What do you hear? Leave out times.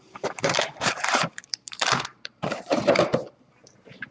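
Foil-wrapped trading card packs handled and set down on a desk: irregular rustling and light thunks as the stack of packs is taken out and squared up.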